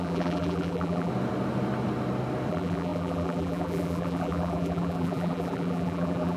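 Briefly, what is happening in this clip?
Steady hum of an engine running at idle, even and unchanging, with a few faint ticks now and then.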